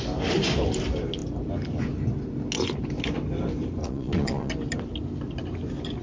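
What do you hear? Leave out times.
Restaurant dining-room background of voices, with a few sharp clinks of tableware.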